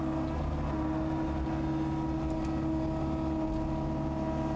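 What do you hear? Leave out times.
Hitachi excavator's diesel engine and hydraulics running at steady revs under digging load, heard from inside the cab as a constant drone with a steady whine.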